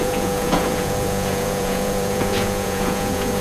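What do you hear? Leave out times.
Steady low electrical hum with hiss, the background noise of an old camcorder's tape recording, with a few faint soft clicks.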